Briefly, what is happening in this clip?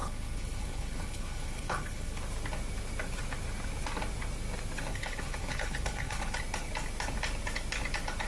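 Small plastic and metal clicks from a screwdriver and fingers working on an opened laptop chassis: two sharp clicks.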